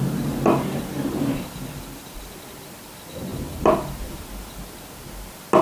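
Three sharp knocks a few seconds apart, the last the loudest: stiff paper sheets being handled and set down on a wooden table.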